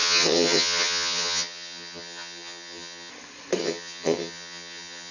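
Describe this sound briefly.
Chopped onion sizzling as it fries in hot oil in an aluminium pot.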